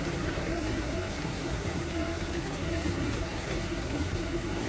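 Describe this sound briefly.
Model Southern Pacific diesel switcher's sound decoder playing a steady diesel idle, with a constant tone over a low rumble.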